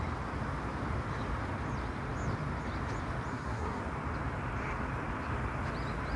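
Steady rushing of a flowing stream, with wind buffeting the microphone. Small birds chirp in quick high calls from about one and a half seconds in.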